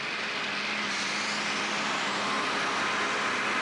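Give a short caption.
Small cargo truck's engine running as it drives up close and passes, towing a trailer.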